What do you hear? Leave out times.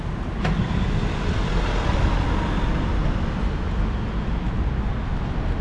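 Steady low rumble of wind and road noise while riding a bicycle, with motor traffic and a few sharp clicks.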